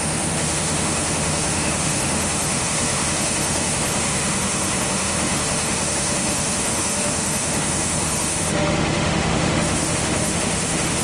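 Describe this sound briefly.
Large band sawmill running, its blade cutting lengthwise through a teak log with a steady, loud machine noise over a low hum.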